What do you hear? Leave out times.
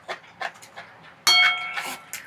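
Close-miked eating sounds: a metal spoon and chopsticks scraping and clicking against a griddle pan, with chewing.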